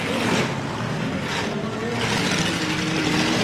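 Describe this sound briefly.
Several demolition derby trucks' engines revving hard and unevenly, their pitch rising and falling as the vehicles push and ram one another.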